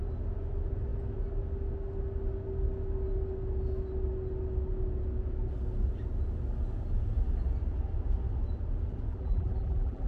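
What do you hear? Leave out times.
Inside the carriage of a diesel multiple unit running at speed: a steady low rumble of wheels on rail and the underfloor engine.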